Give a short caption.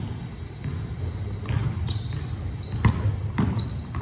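Basketball dribbled on a hardwood gym floor in irregular bounces.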